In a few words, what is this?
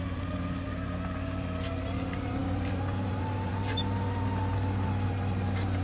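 bulldozer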